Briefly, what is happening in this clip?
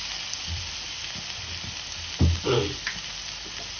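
Sliced onions, green capsicum and chillies sizzling in hot oil in a cast-iron skillet, stirred and scraped with a wooden spatula.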